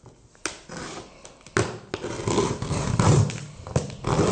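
Packing tape on a cardboard box being slit with the point of a screw and torn open: a sharp click, then scraping and ripping from about one and a half seconds in.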